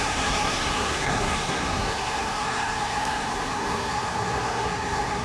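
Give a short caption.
A vehicle engine idling, a steady hum under faint indistinct voices.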